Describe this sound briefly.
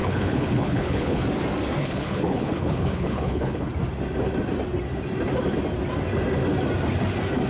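Coal train's bathtub gondola cars rolling past, their steel wheels making a steady rumble on the rails.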